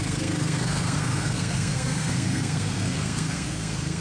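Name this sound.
motor vehicle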